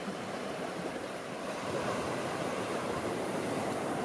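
Small waves washing onto a beach: a steady rushing noise that swells a little about two seconds in.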